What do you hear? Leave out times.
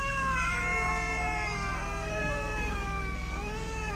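Two street cats yowling at each other in a territorial standoff: a string of long, wavering howls that rise and fall in pitch.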